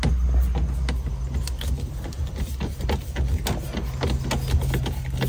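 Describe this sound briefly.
Small screws being threaded in by hand into the metal mounting bracket of a car radio unit: light, irregular clicks and ticks of fingers, screw and plastic trim. A steady low hum runs underneath.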